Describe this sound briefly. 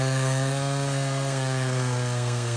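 Craftsman 358.351700 two-stroke chainsaw, just got running again, sawing through a log.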